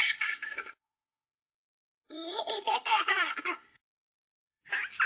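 A small child laughing in three separate bursts of quick, bouncing laughs, with silent gaps between them.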